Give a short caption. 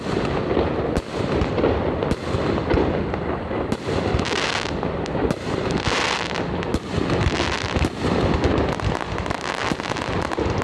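Aerial fireworks display: a continuous run of bangs from bursting shells over a rolling rumble.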